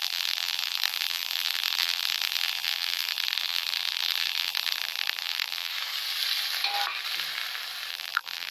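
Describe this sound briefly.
Chopped cauliflower and mixed vegetables sizzling loudly as they hit hot oil in a steel kadai, the frying hiss slowly dying down as the pan cools.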